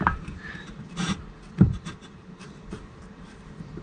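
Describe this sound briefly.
Handling noise of a piston ring compressor being fitted and adjusted around the piston of a chainsaw engine. It gives light scattered clicks and taps with some rubbing.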